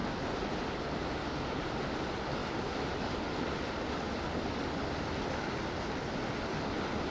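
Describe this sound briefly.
Steady rush of turbulent river water churning white as it flows past, an even noise with no breaks.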